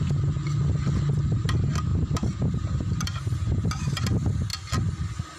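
Metal spoon scraping aloe vera gel off a ceramic plate and tapping on the plate and the clay pot's rim: a scatter of sharp clicks and clinks, over a loud, steady low rumble.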